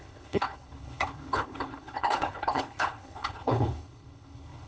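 Irregular small clicks and knocks of the plastic parts of a Lexmark laser-printer drum (photoconductor) unit being handled and taken apart, with a cluster of quick clicks in the middle and a firmer knock near the end.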